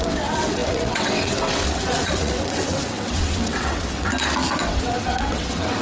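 Wagyu hamburger steak patties sizzling steadily on a hot griddle, with a metal spatula and knife clicking and scraping against the plate as a patty is lifted and turned; a quick run of louder clicks comes about four seconds in.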